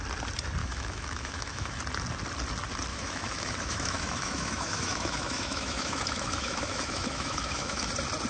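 Muddy rainwater runoff flowing in a small stream over gravel and splashing into a flooded pothole: a steady rushing of water, a little louder from about four seconds in.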